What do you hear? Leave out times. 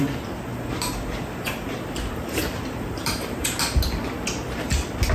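Spoons and chopsticks clicking against bowls during a meal, irregular light taps, with a few soft eating noises.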